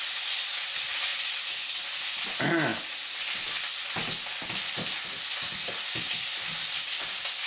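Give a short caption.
Pork sausage frying in a pan.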